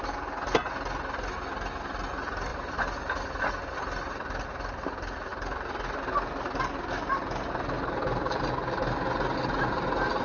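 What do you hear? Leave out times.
Ursus C-360 tractor's four-cylinder diesel engine idling steadily, with a few short metallic clinks as steel hitch parts are handled.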